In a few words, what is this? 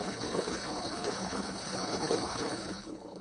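outboard motor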